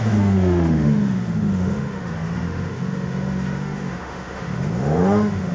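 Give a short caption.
Small 4x4 off-roader's engine revving up and dropping back again and again as it pushes through a muddy water pit.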